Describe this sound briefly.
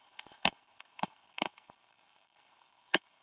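Scissors snipping at a peace lily's spent flower stalk: several faint, irregularly spaced clicks of the blades, which are struggling to cut through.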